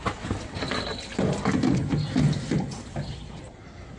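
A few irregular knocks and clunks, the sharpest about one and a half seconds in and again near two and a half seconds, then quiet near the end.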